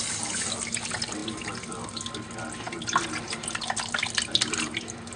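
A thin, watery mixture of cream soup and water being poured in a steady stream over turkey wings in a baking dish, splashing and dripping onto the meat.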